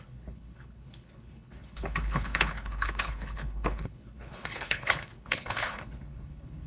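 Close-up crunching and crackling from eating crispy baked chicken wings: a quick run of sharp clicks from about one and a half to five and a half seconds in, with a low rumble under the first half of it.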